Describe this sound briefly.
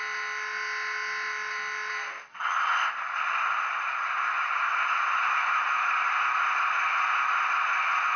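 Trix H0-scale V90 (DB class 290) diesel locomotive model's mfx sound decoder playing through the model's small speaker.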